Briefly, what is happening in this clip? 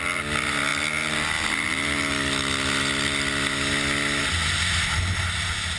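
Motocross bike engine heard on board, revving up and dropping back again and again as the bike accelerates and shifts, over a steady rushing noise.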